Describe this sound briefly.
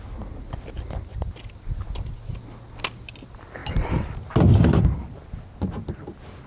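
A plastic kayak and its paddle being handled while getting in and setting off from a mossy bank: a series of irregular thumps and knocks.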